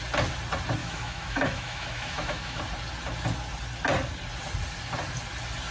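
A spatula stirring Malabar spinach and potato in a frying pan over a faint steady sizzle, with a few short scrapes and taps against the pan; the sharpest knock comes about three and a half seconds in.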